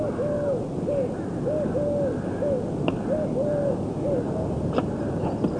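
A dove cooing over and over in a short-long-short phrase, repeated about every second and a half.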